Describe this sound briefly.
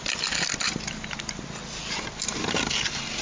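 Dry sticks and branches handled and laid onto a smouldering fire: irregular wooden knocks, scrapes and snaps, a dozen or so sharp clicks spread out with short pauses between them.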